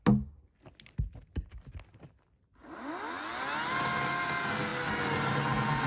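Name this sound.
chainsaw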